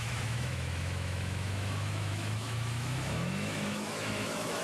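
Can-Am Maverick side-by-side engine pulling steadily, then revving up sharply about three and a half seconds in as the machine climbs a small waterfall ledge in a creek.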